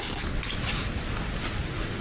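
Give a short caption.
Soft, scratchy rustles of hands gripping, turning and squeezing a memory-foam knee pillow in a knit fabric cover.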